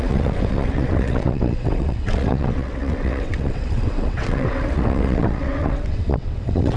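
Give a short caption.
Mountain bike ridden fast down a dirt jump line: wind buffeting the bike-mounted camera's microphone over the rumble of tyres on packed dirt, with scattered knocks and clatters from the bike over the jumps.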